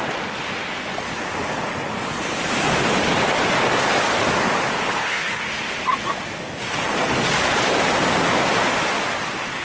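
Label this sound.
sea waves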